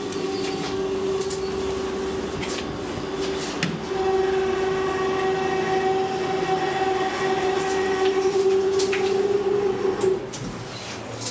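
Hydraulic elevator's pump unit running with a steady hum as the car travels up, with scattered clicks and knocks. The hum cuts off about ten seconds in as the car comes to a stop.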